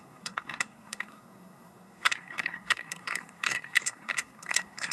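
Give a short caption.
Glass marbles clicking against one another and the wooden parts as a hand-cranked wooden rotary marble lift is turned, in three runs of rapid clicks with short pauses between. The lift is working smoothly, without jamming.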